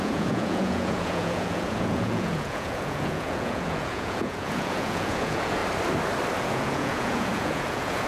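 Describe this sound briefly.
Rough surf and wind on the microphone, with a few wave crashes, over the engine note of twin Mercury Racing 450 hp outboards that rises and falls in pitch as the boat runs through breaking inlet waves.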